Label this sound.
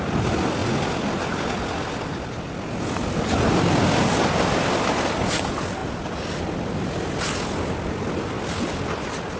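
wind and water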